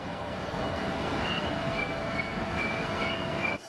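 Powder-coating shop machinery running with a loud, steady roar and a faint steady hum, with a few short high squeaks in the middle; it cuts off shortly before the end.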